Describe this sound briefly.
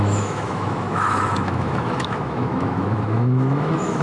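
SEAT León FR engine and road noise heard from inside the cabin on a track lap.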